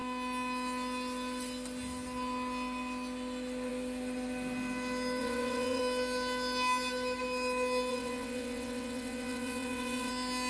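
Spindle of a 5-axis CNC router running with a steady, even-pitched whine while the cutter machines a curved wooden chair part, with cutting noise that swells and eases as the head moves.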